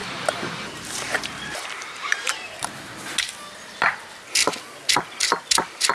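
Heavy stone roller of an ammi striking the stone grinding slab as ginger is crushed under it: a few scattered knocks at first, then a run of sharp knocks about two a second from midway.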